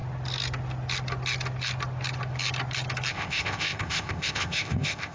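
Ratchet on a long extension clicking rapidly, starting about half a second in, as it runs down the 10 mm hold-down bolt of a camshaft position sensor. A steady low hum runs underneath and cuts off near the end.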